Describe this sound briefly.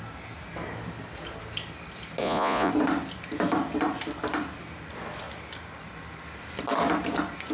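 Metal spatula scraping and stirring thick masala paste in a coated frying pan, with clinks of a steel grinder jar against the spatula and the pan rim as the ground masala is scraped out of the jar into the pan.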